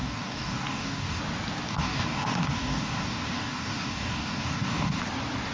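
A dog chewing on something held between its front paws: mostly quiet, with a few short sharp clicks about one and a half seconds in and again just under a second later.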